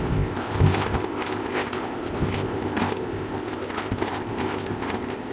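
Clear plastic packaging of folded curtains crinkling and crackling irregularly as it is handled and swapped between hands, over a steady low hum.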